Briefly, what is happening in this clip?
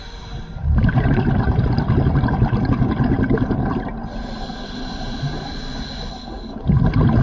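A scuba diver breathing through a regulator.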